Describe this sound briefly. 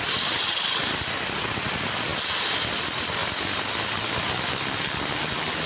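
Compressed air hissing from an air-gun nozzle as it drives a machined steel fidget spinner on its ball bearing.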